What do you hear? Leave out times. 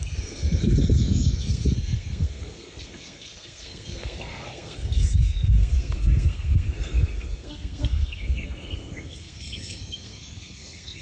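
Birds chirping and calling throughout.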